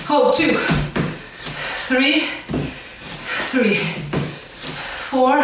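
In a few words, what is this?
human voice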